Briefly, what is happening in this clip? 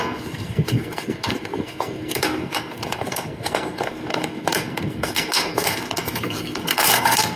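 Irregular metallic clicks and clinks as a screwdriver works the mounting-strap screw and a dual run capacitor is worked free of its bracket on an air-conditioner condenser's sheet-metal cabinet.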